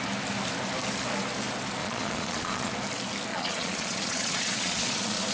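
A large battered piece of food sizzling and bubbling as it deep-fries in hot oil in a wok, the hiss growing louder near the end as tongs turn it, over a steady low hum. A single light tap about two and a half seconds in.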